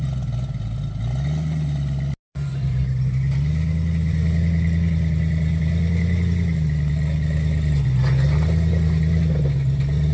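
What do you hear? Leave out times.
Rock-crawler buggy's engine running under load, its revs rising and falling in slow waves as the throttle is worked over rock ledges.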